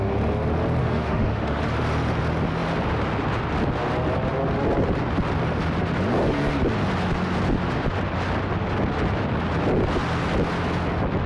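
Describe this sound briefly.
Car engine and road noise under heavy wind buffeting on the microphone; the engine's pitch climbs several times, dropping back between climbs, as the car accelerates through the gears.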